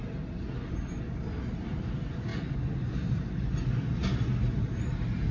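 Freight train of double-stacked container cars passing a grade crossing: a steady low rumble of wheels on rail, heard from inside a car, with a couple of faint clicks.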